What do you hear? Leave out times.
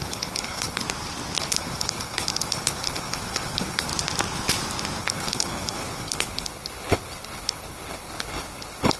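Wood campfire crackling.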